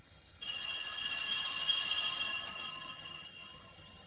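A bright bell-like ringing of many high, steady tones sets in suddenly about half a second in, swells, then fades away over the next few seconds.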